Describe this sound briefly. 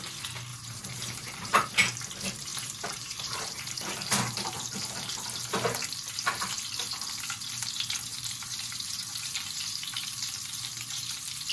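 Butter sizzling as it melts in a non-stick frying pan on a gas burner: a steady hiss.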